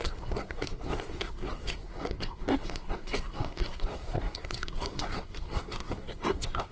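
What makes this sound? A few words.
ice chewing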